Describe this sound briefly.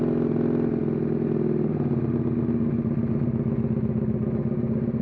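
Suzuki SV650's 645 cc 90-degree V-twin firing up on its first start after a rebuild and running steadily.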